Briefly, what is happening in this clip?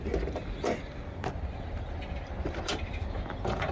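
A Honda Pilot's hood being released and raised: a string of sharp metallic clicks and clunks from the latch and the hood as it is lifted and propped open, over a steady low rumble.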